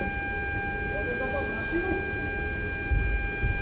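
Steady equipment hum: a low rumble under a constant high whine, with a low knock about three seconds in.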